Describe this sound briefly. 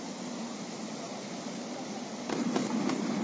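Aerial fireworks going off: a couple of sharp bangs early.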